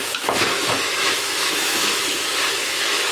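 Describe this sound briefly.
Vegetables and sliced mushrooms sizzling in hot oil in an electric multicooker pot, stirred with a spatula.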